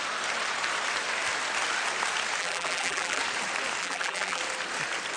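Theatre audience laughing and applauding steadily after a joke's punchline.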